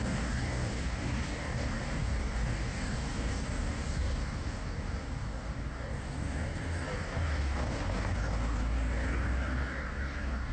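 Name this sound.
wind noise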